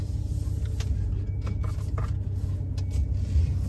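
2010 Ram 1500's 5.7 Hemi V8 running low and steady, heard from inside the cab as the truck reverses. A faint, brief high brake squeal comes three times, which the owner puts down to something to do with the parking brake.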